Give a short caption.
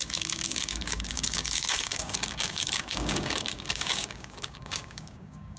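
A trading-card booster pack being torn open and its wrapper crinkled.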